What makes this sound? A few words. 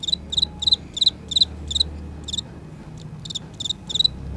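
cricket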